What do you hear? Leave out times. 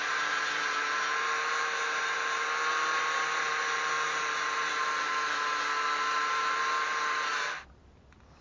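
A motor-driven power tool runs steadily with a few whining tones.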